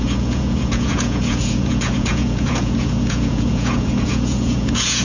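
Pen writing on paper: faint, quick scratching strokes of handwriting over a low, steady room hum.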